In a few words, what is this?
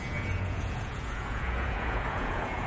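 traffic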